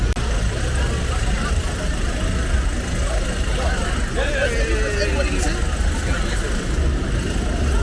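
Street traffic on a wet road, a steady low rumble with tyre noise, under the voices of passers-by talking; one voice stands out about halfway through.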